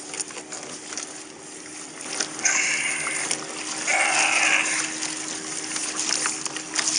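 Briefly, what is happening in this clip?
Wind on the microphone and choppy water slapping against a plastic kayak hull.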